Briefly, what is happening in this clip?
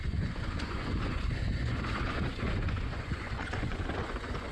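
Mountain bike riding a dirt trail: tyres rolling over dirt and rocks with steady rattling from the bike, and wind on the microphone.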